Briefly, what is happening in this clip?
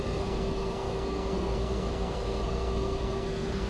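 Cruise ship engine-room machinery running: a loud, steady low rumble with several steady whining tones.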